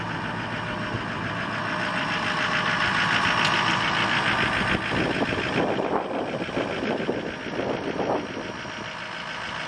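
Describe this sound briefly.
Ford 6.0L V8 turbo diesel running steadily while driving the PTO hydraulic hoist that raises the dump bed.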